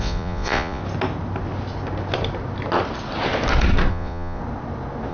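A few light clicks and knocks, then a door shutting with a heavy thud about three and a half seconds in.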